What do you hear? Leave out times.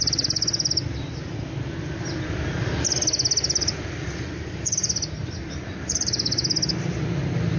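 Male kolibri ninja sunbird singing.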